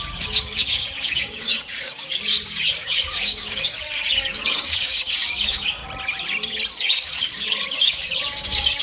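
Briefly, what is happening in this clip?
A flock of budgerigars chattering nonstop, a dense overlapping mix of warbles, chirps and squawks with no pause.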